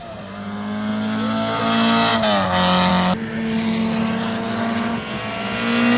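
A car's engine under hard acceleration, coming closer and getting louder. The pitch climbs, falls sharply at a gear change about two and a half seconds in, then climbs again.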